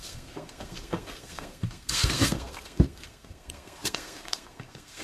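A wooden board and cushions being handled and shifted: light knocks and shuffling, a scraping rush about halfway through, and a sharp wooden knock just after it.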